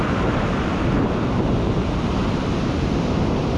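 Ocean surf breaking and washing over rocks in a steady rush, with wind buffeting the microphone.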